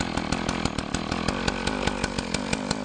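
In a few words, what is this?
chainsaw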